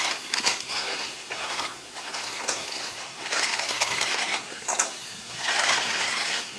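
Dry cement pouring out of a sack onto a heap of sand, coming in irregular hissing rushes as the sack is shaken, with the sack rustling.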